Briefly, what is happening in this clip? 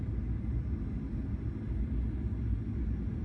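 Steady cabin noise of a Boeing 737-900ER on approach, heard from a window seat over the wing. A low rumble of airflow and the CFM56 turbofan engines carries a faint high whine that wavers slightly in pitch.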